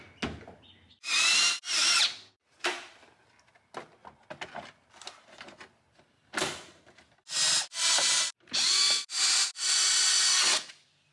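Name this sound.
impact driver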